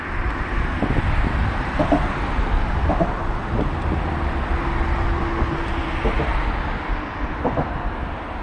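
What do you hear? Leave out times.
Road traffic and wind rumbling on the microphone while riding an electric bike, with a few light knocks.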